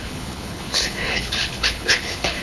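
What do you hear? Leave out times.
Scattered soft clicks, taps and breathy puffs close to the microphone, the sounds of a person's hands and mouth while signing without voice.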